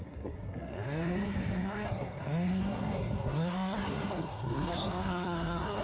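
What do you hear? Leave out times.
Chainsaw blipped repeatedly.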